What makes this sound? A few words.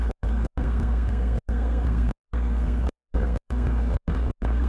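recording noise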